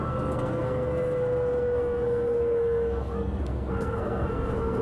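A 2005 New Flyer D60LF articulated diesel bus heard from on board: a steady low drone with a high whine that slowly falls in pitch. The whine breaks off briefly about three seconds in, then carries on falling.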